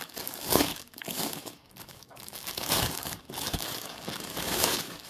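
Clear plastic packaging bag crinkling and rustling in irregular bursts as hands open it.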